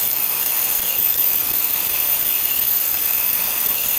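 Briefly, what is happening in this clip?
MDF rose engine lathe running a helical cut: the cutting frame's spinning cutter and three stepper motors give a steady high whine over a hiss, with a faint wavering in the whine as the cut goes on.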